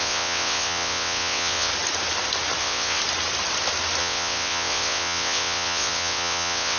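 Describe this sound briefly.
Steady rain falling, with scattered single drops ticking out sharper and louder now and then.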